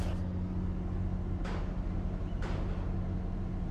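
Steady low hum of a large engine idling, with three brief rushes of noise at about a quarter second, near two seconds and near three seconds in.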